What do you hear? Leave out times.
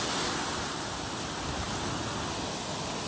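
Heavy storm surf driven by cyclone-force wind crashing onto a beach, with wind buffeting the microphone, a dense steady noise.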